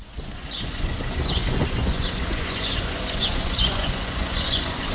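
Wind rumbling on the microphone over street traffic, swelling up about half a second in and holding. Over it, a bird chirps again and again in short, high, falling notes, about two a second.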